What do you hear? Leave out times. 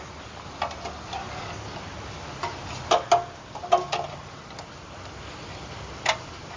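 Sharp metal clicks and knocks of a butane cassette canister being handled into the steel housing of a Naturehike cassette gas stove, scattered irregularly.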